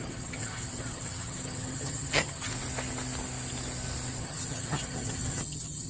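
Steady high-pitched chirring of insects such as crickets, with a few faint ticks: one near the start, one about 2.2 s in and one about 4.5 s in.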